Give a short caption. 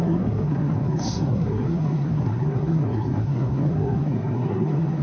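Steady cabin drone of an airliner in cruise, engine and airflow noise heard from inside the cabin. It is loud and even throughout, heaviest in the low range.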